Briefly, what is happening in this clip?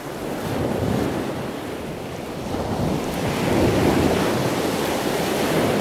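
Ocean surf: waves breaking and washing in, the roar swelling and easing in several surges.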